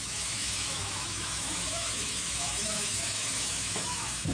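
Water poured from a plastic jug into a hot pan of spiced greens and potatoes, hissing and sizzling steadily as it hits the pan: the water is added so the potatoes can boil. A short dull knock near the end.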